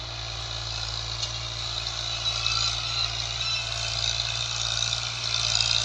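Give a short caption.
Fiat 480 tractor's three-cylinder diesel engine running steadily under load while it pulls a nine-tine cultivator through ploughed soil.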